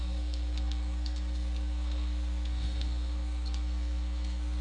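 Computer mouse and keyboard in use: scattered small clicks from mouse buttons, scroll-wheel notches and key presses, over a steady electrical hum.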